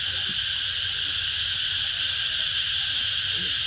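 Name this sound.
insects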